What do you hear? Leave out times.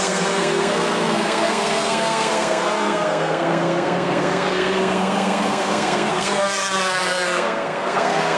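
A field of mini stock race cars running hard around a dirt oval, several engines heard at once, their pitch rising and falling as they power through the turns.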